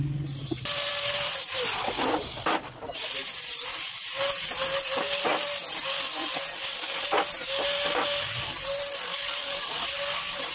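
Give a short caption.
Angle grinder with a cut-off disc cutting steel checker plate, a steady high hiss.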